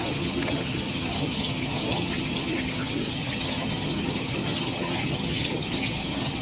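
Kitchen tap running steadily, water splashing into the sink.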